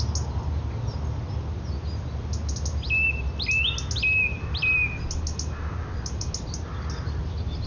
Hambledon Hill View Campsite, Hammoon, Sturminster Newton, UK - Early morning in the field
Faint sound of cars somewhere, plenty of birds, cock crowing and not much else.
22 July 2017